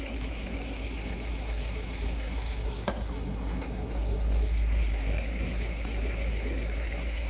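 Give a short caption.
Steady low rumble of road traffic, with a faint hiss over it.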